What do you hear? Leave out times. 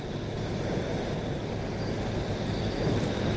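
A steady low rumbling noise that grows gradually louder.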